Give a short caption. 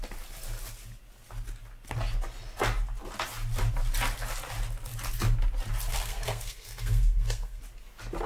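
Upper Deck hockey trading cards and their packaging handled close to the microphone: irregular rustling and short flicks and clicks. A steady low hum runs underneath.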